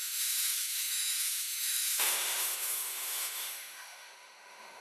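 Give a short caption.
A few wooden knocks.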